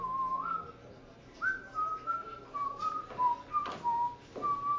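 A person whistling a tune in short notes and slides. Several sharp knocks sound in the second half.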